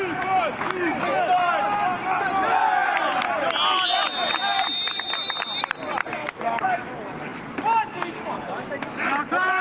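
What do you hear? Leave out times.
Many voices talking and shouting over one another, with no single voice standing out.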